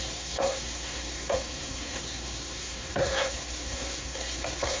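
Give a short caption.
Shrimp frying in melted butter, a steady sizzle, while a wooden spatula stirs them, tapping and scraping against the pan at irregular moments, about twenty knocks in all.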